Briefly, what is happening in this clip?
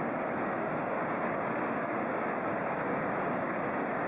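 Waterfall and rapids cascading over rock: a loud, steady rush of water that does not change.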